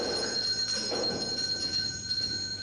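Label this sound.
bell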